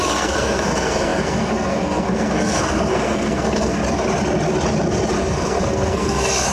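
Engine of a snow-clearing loader running steadily while the machine drives across a snowy lot.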